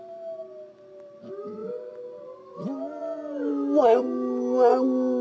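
Dog howling, with several long howls at different pitches overlapping and building up about two and a half seconds in. In the second half, short sharp cries break in about once a second.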